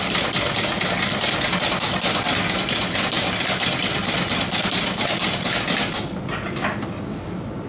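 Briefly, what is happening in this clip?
Wire whisk beating cheese sauce in a stainless steel pot.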